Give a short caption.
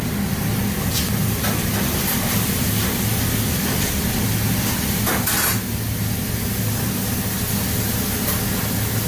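Steady low machine hum of a commercial kitchen, with a few scattered clinks and clatters of dishes and utensils.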